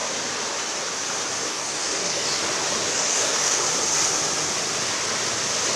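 Car tyres ploughing through a flooded street, a steady rushing splash of water that swells a little about three and a half seconds in as a car passes close.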